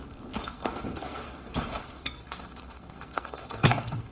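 Eating fried chicken by hand: quiet chewing with a few scattered clicks and small clinks, the sharpest about four seconds in.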